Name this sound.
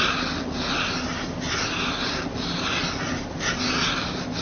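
paintbrush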